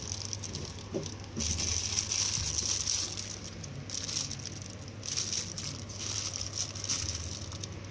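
Clear plastic wrapping around squishy foam toys crinkling and crackling as hands grip and turn them, in three or four bursts of a few seconds each.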